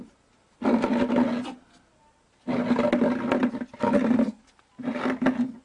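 An animal growling: about five loud, low growls, each up to about a second long, with short pauses between.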